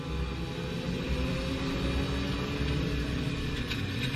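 Sport motorcycle engines running as a group rides together, heard from the rider's own bike; the engine note climbs slowly as it speeds up. A short rattle of clicks comes near the end.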